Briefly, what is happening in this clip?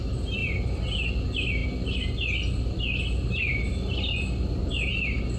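A small bird chirping rapidly and repeatedly over a low, steady background hum.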